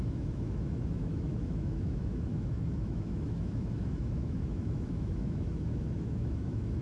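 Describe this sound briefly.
Steady, loud cabin noise inside a Boeing 737-700 airliner: the rush of its CFM56 jet engines and the airflow.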